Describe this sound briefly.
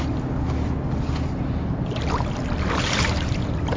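A steady low machine hum with a constant drone.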